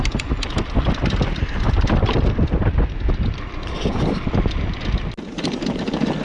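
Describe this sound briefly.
Wind buffeting the microphone of a handlebar camera on a moving touring bicycle, a heavy rumbling rush.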